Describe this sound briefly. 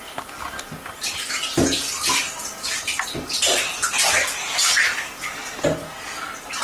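Bathwater splashing and sloshing in irregular bursts as a baby slaps and plays in a bathtub.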